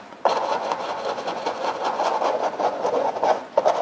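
Dry bristle brush scrubbing and dabbing acrylic paint onto a stretched canvas, a continuous scratchy rasp. The rasp pauses briefly just after the start and again about three and a half seconds in, between strokes.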